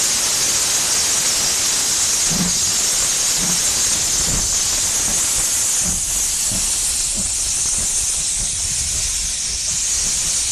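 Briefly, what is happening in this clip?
Steam tank locomotive blowing off a long, loud, steady hiss of steam from low at the cylinders, typical of open cylinder drain cocks.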